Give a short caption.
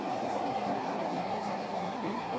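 Steady running noise inside a JR Kyushu 305 series electric train's motor car: wheels on rail and the car's running gear at an even pace.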